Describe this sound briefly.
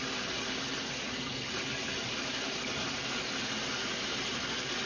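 Kitchen faucet running into a stainless steel sink.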